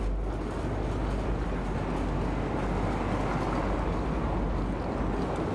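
Hydraulic elevator running as its glass car travels: a steady low hum that comes on right at the start, with an even rushing noise over it.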